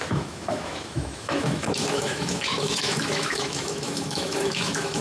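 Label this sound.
water tap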